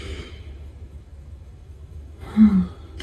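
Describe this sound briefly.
A woman's quiet breathing.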